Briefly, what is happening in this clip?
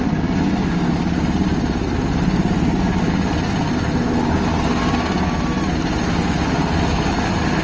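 UH-60 Black Hawk helicopter hovering close by: its rotor and twin turboshaft engines make a loud, steady noise that does not let up.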